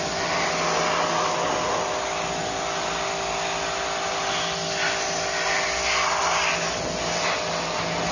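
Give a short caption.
Pressure washer jet spraying onto a motorcycle drive chain and rear sprocket, rinsing off degreaser: a steady hiss of spray with the washer's motor humming underneath.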